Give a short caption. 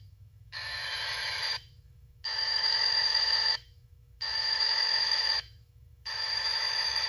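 Sound-equipped model Union Pacific diesel locomotive sounding its multi-note air horn from its small onboard speaker while standing still.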